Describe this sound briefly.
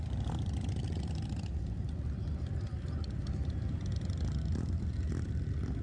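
Steady, loud low rumble of a vehicle on the move: engine and road noise with no clear changes.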